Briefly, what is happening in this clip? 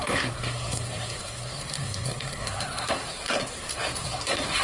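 Burger patties sizzling in butter in a ridged grill pan.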